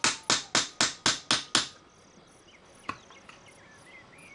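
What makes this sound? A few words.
hammer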